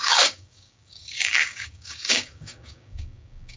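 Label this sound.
sandpaper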